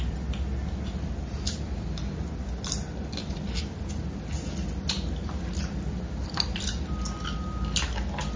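Close-miked eating sounds: wet lip smacks, chewing and finger-licking clicks from eating sauce-covered shrimp, scattered and irregular over a low steady hum.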